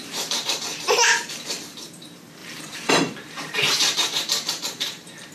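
A baby's short laugh about a second in, then a sharp snap about halfway through, followed by a couple of seconds of soft crinkling rustle from plastic air-pillow packaging.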